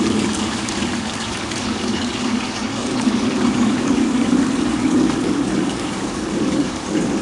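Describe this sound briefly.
Small garden fountain running, its water spilling steadily into the basin with a continuous trickling splash.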